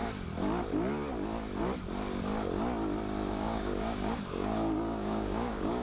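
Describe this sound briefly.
Dirt bike engine revving up and down over and over as the bike is ridden hard along a sandy desert track, its pitch rising and falling with the throttle and gear changes.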